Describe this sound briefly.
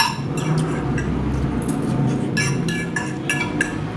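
Metal forks and spoons clinking against plates as two people eat: a string of sharp, ringing clinks.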